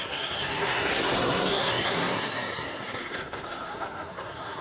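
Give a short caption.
Traxxas Bigfoot RC monster truck with a brushed electric motor, whining as it speeds up and slows down, its tyres crunching over loose gravel. It makes several loud surges as it accelerates and passes, with quieter stretches between.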